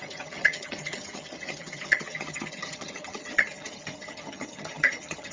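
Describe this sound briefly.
Homemade PVC-pipe water wheel turning under a pumped stream of water: steady splashing of water falling onto the wheel and into the tub.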